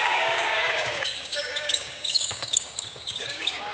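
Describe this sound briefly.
Basketball game sounds in a near-empty arena: the ball bouncing on the hardwood court with repeated sharp knocks, and voices calling out on and around the court.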